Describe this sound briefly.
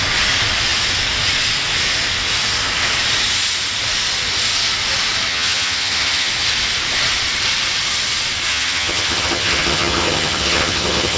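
Steam hissing steadily from the DR class 52 steam locomotive 52 8154-8, escaping around its cylinders, with no exhaust beats.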